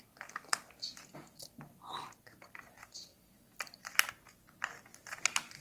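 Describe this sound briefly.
A sheet of origami paper being folded and pinched into shape by hand.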